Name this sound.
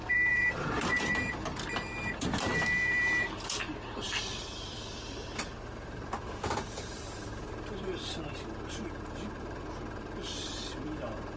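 bus door chime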